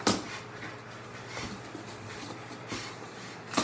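Handling noise as things are moved about below a counter: two sharp knocks, one just after the start and one near the end, with faint rustling between, over a steady low hum.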